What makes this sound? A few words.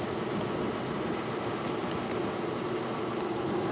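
car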